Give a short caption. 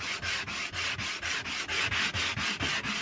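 Hand sanding of wood: sandpaper rubbed quickly back and forth in a dense, even run of strokes that starts abruptly.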